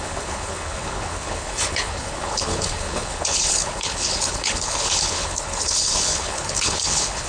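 Raw rice and lentils being mixed by hand with spices, onions and oil in an aluminium pot: uneven rough scraping and rustling strokes of the grains, with a few sharp clicks against the metal.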